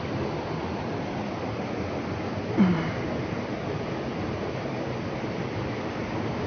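Steady rush of a fast, muddy river. About three seconds in, a brief sound falling in pitch stands out as the loudest moment.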